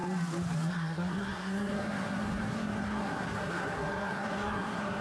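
Old rear-wheel-drive sedan's engine revved hard during a burnout, the revs wavering for about two seconds and then held steady at a high pitch while the wheels spin and the tyres squeal.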